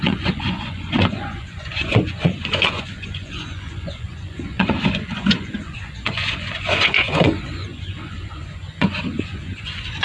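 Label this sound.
knife handling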